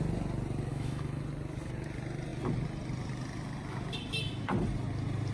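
Steady low hum of a vehicle engine idling, with a faint knock about halfway and a sharp, loud knock near the end as wooden door frames are shifted against the pickup bed.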